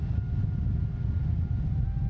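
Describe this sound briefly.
Strong wind buffeting the microphone as a steady low rumble, with sea surf beneath it. Faint wavering tones come and go in the background.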